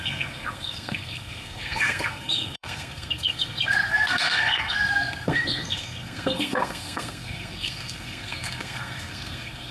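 Chickens clucking around the yard, with a rooster crowing once about halfway through, amid many short high chirps. A few sharp knocks, the loudest about two-thirds of the way in.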